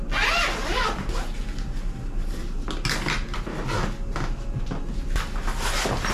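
Zip of a fabric carry bag being pulled open in several pulls, with the bag's fabric rustling as it is opened.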